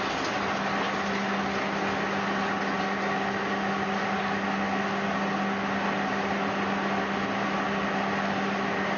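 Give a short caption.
Steady drone of a working sugar mill's machinery: a constant hum with several held tones.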